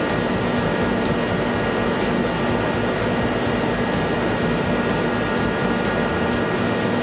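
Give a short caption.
Steady machine hum from a CNC turning lathe and its running equipment, a constant noise with several held tones that does not change.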